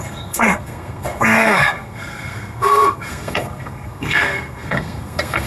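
A man grunting and gasping several times in short straining bursts, the loudest about one and a half seconds in, as he heaves on a wrench against a seized 19 mm suspension-arm bolt that won't break loose. A few sharp clicks fall in between.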